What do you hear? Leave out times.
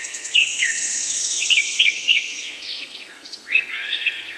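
Birds singing: many quick chirps and trilling phrases in bursts, with short lulls between them.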